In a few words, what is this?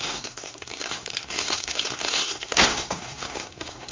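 plastic wrapper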